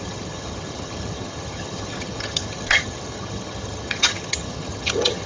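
Plastic packaging being handled and pried at: a quiet start, then a scatter of short, sharp plastic clicks and snaps from about two and a half seconds in, the loudest soon after.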